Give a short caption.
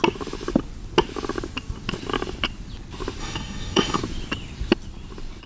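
A wooden rolling pin rolls dough on a wooden board with a low rumble, among irregular sharp clicks and knocks from a spoon and a metal bowl.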